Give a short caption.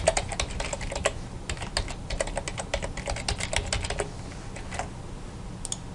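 Typing on a computer keyboard.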